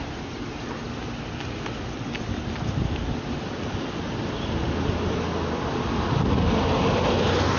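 A car approaching along the street, its engine and tyre noise growing steadily louder over the last few seconds.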